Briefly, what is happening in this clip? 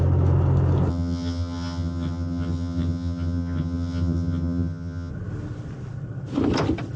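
Toyota pickup truck driving a short distance.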